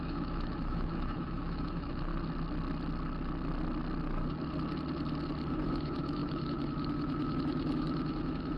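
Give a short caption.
Harley-Davidson V-twin motorcycle engines cruising at a steady highway speed: a constant engine drone mixed with road and wind noise, without revving or gear changes.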